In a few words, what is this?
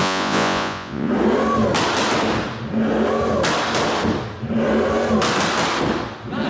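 car engine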